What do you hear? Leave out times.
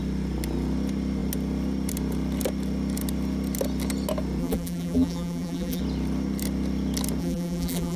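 A small petrol generator running steadily, with a handful of sharp metallic clicks and clinks from a ring spanner and carburettor parts as the carburettor is bolted back on.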